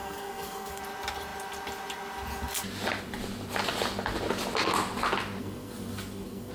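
Fingers squishing and rubbing spice powder into a basa fish fillet on a plate. Then a brown paper spice pouch rustles in a few short bursts partway through, over a steady faint hum.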